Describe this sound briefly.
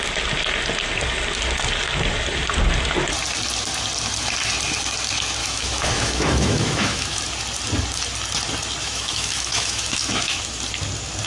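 Pieces of fish shallow-frying in hot oil in a skillet: a steady sizzle with many small crackling pops.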